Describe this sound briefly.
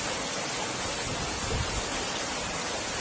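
Steady rush of water flowing through a drainage culvert beneath a steel grate.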